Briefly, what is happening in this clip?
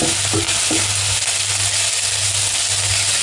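Chopped onion sizzling in oil in a stainless steel frying pan while a wooden spatula stirs and scrapes it, with frequent small knocks of the spatula against the pan.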